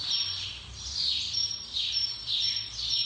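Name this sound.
bird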